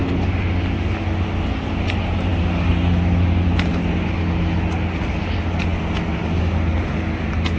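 Steady low drone of a car engine with road noise, with a few faint clicks scattered through it.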